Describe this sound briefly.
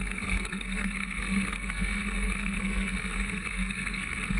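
Sport motorcycle engine running at high revs.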